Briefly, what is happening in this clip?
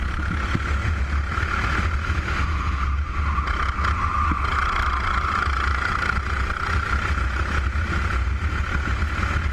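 Racing kart's engine running hard at racing speed, heard close from on board, its pitch wavering a little.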